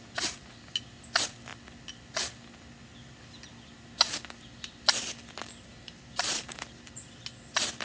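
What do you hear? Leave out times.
Knife spine scraped hard down a ferrocerium fire steel to throw sparks.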